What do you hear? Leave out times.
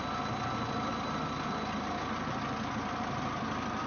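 Small diesel forest-railway locomotive's engine running steadily.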